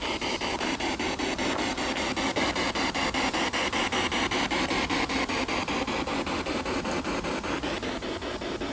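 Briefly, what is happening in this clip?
Spirit box sweeping through radio frequencies.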